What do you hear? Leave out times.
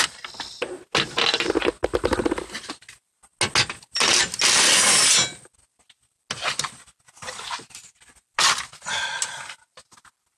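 Plastic interior trim of a Lexus RX300 being pried and pulled off the dash and pillar. There are scrapes, cracks and snaps as the retaining clips pop loose.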